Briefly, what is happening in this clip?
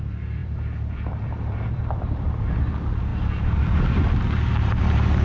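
1982 Jeep CJ7 driving slowly up a gravel driveway and past, its engine running at a steady note that grows louder as it approaches, with tyre noise on the gravel as it comes close.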